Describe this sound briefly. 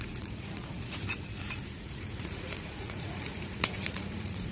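Chicken feet grilling on a wire rack over charcoal: a faint sizzle with scattered sharp pops and crackles from the fire and dripping marinade.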